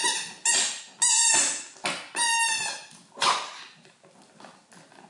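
Squeaky rubber eagle-shaped dog toy squeezed in a hand, giving about five short, high-pitched squeaks in quick succession, then falling quiet for the last couple of seconds.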